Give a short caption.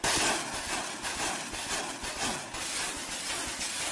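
Rocket launch from a truck-mounted rocket launcher.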